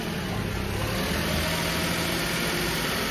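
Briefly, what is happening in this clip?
1993 Daihatsu Hijet mini truck's small three-cylinder engine running as the truck rolls slowly overhead, a steady low drone under a noisy hiss.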